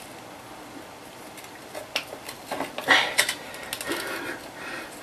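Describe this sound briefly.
Metallic clinks and scrapes of a large adjustable spanner being fitted and worked on a bolt at a bicycle's bottom bracket.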